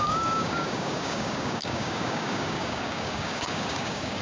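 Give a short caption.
Steady rush of surf and wind.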